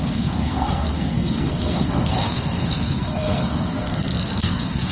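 Folded paper units of a 3D origami model rustling and scraping as fingers handle them and press them into place, with one sharp click about four and a half seconds in.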